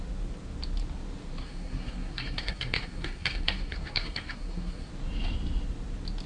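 Computer keyboard typing: a few scattered key clicks, then a quick run of key presses about halfway through, over a low steady hum.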